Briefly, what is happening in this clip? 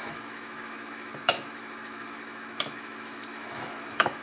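A metal serving spoon tapping and clinking against ceramic baking dishes while thick dip is smoothed out.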